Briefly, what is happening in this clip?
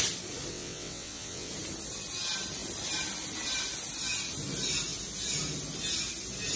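Industrial ultrasonic cleaning tank running: a steady high-pitched hiss from the water being agitated by the ultrasound.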